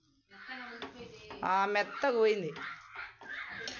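A steel spoon scraping and clinking against an aluminium pressure cooker while scooping out cooked rice, with a person's voice speaking over it around the middle.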